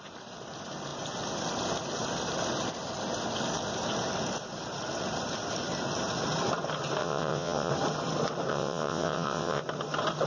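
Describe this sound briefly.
Yardbird drum chicken plucker running: its motor spins the rubber-fingered plate with a scalded chicken inside while a hose sprays water into the tub, a steady mechanical hum and wash with scattered knocks.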